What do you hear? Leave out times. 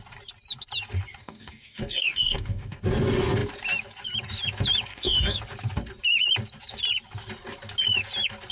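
Downy ringed plover chicks giving many short, high peeping calls, overlapping one another throughout, with a few dull low thumps in between.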